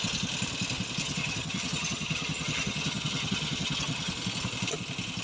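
Mitsubishi Fuso truck's diesel engine idling with a steady, fast, even pulse while the truck stands stalled on a steep grade it could not climb. A single sharp click about five seconds in.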